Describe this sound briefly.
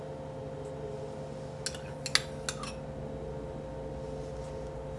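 A metal spoon clinking a few times against a small glass cup while scooping sour cream: one light clink, a quick cluster of them.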